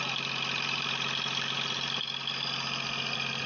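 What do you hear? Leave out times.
Fishing boat's engine running steadily under way while trolling, with the hiss of water rushing along the hull.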